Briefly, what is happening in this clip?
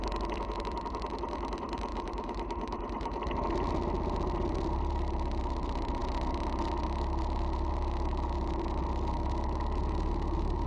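Royal Enfield Thunderbird's single-cylinder four-stroke engine running steadily while riding.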